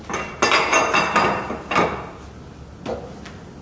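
Steel blocks and fixture parts being set down and shifted on a milling machine's metal table: a quick run of clanks with a metallic ring about a second in, then one more knock near the end.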